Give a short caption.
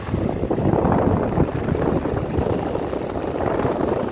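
Cadence Ventilar Eros Supreme table fan running at top speed.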